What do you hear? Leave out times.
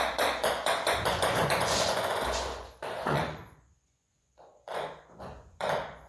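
Cat jumping and pawing at a pop-up fabric play tent.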